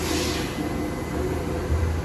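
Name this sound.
subway train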